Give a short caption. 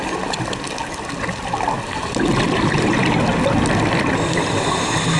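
Scuba breathing through a regulator heard from underwater.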